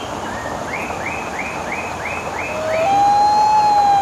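Rushing stream water, a steady hiss, with a bird repeating a short chirping note about three times a second. Near the end a long steady tone comes in and holds.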